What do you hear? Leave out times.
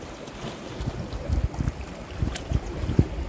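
Wind buffeting the microphone over the wash of small waves on rocks.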